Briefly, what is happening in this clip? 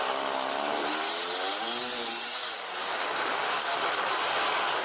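KTM 250 dirt bike engine being ridden hard.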